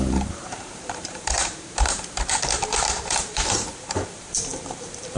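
Typing on a computer keyboard: a run of quick, uneven key clicks. A brief hum of a man's voice comes near the end.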